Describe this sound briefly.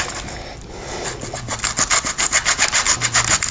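Knife scraping and cutting flesh off a skinned goat head in quick rasping strokes, coming in bursts with short pauses between.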